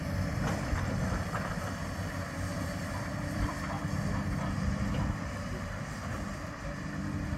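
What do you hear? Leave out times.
Diesel engines of demolition excavators running in a steady low drone.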